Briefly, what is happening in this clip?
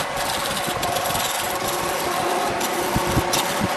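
Wood lathe running with a gouge shaving the spinning wooden blank: a rough, steady scraping hiss of the cut over the lathe's motor hum.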